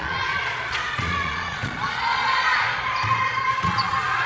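Volleyball rally in a gym: several dull thumps of the ball being served and played, under echoing girls' voices calling and cheering.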